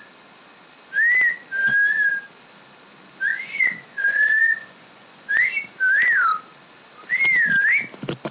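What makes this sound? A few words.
whistling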